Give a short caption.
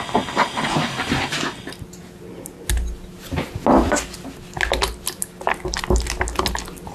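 Silicone spatula stirring and scraping thick, sticky choux paste in an enamel saucepan.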